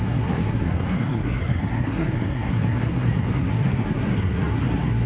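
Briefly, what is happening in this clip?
Steady cabin noise of a Boeing 787-8 airliner on approach, heard from a window seat: a constant deep rush of engine and airflow noise with a thin steady whine over it.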